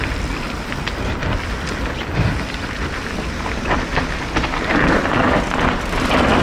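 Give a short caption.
Mountain bike descending a loose dirt trail: a steady rush of tyre and wind noise with scattered rattles and clicks.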